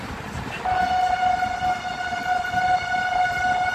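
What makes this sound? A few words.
train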